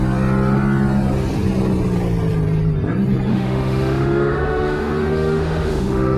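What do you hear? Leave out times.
Yamaha MT-07's 689 cc parallel-twin engine through a full Mivv exhaust system, running loud under way.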